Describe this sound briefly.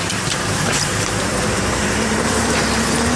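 Safari game-drive vehicle's engine running at low speed as it drives off-road through grass.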